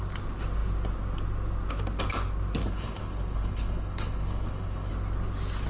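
Trading cards being handled and flipped through by hand: scattered light clicks and rustles over a steady low hum.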